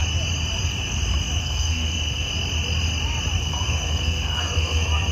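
Night insects trilling steadily outdoors, a continuous high-pitched chorus that does not let up, over a low steady hum.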